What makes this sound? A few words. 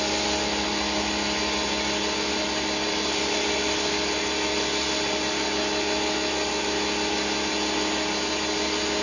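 pressure washer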